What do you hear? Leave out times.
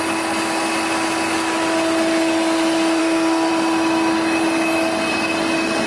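Jaroma DSFA 40 thickness planer running steadily, a constant hum-whine over a rushing noise.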